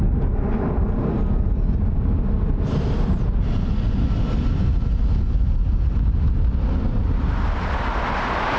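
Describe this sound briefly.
Boeing KC-135 Stratotanker's four jet engines rumbling loudly as it climbs out overhead and moves away, with a wavering tone that slowly falls over the low roar.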